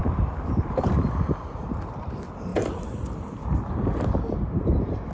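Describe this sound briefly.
Gusty wind rumbling on a handheld phone's microphone, with scattered clicks and knocks.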